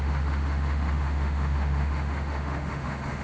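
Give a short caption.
Heavy truck-type engine idling with a steady low rumble and a knocking texture.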